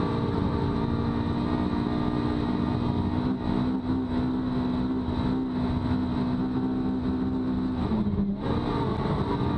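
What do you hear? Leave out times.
Rally car engine heard from inside the cabin, running hard at high revs at full stage speed on a snowy road.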